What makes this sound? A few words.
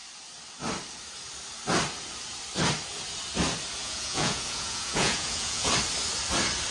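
steam locomotive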